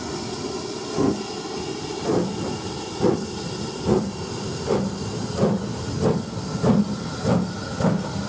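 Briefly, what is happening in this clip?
BR Standard Class 4 2-6-4T steam tank locomotive hissing steam as it stands.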